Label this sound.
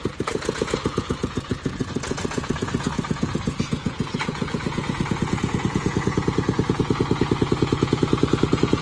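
tractor engine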